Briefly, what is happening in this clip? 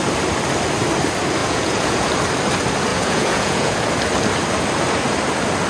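Steady rush of flowing water where Bear Canyon Creek meets the West Fork San Gabriel River, the river running high with spring runoff.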